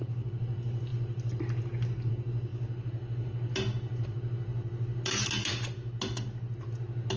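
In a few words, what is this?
spoon and pot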